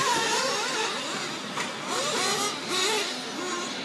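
Several 1/8-scale nitro RC buggies' small two-stroke glow engines running on the track, a whine whose pitch rises and falls as they rev and back off through the corners.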